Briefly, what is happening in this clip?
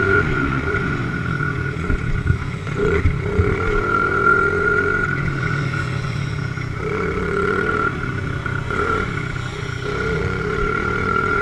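Dirt bike engine under way, its pitch rising and falling over and over as the throttle is opened and closed along the trail, with a steady high whine running underneath.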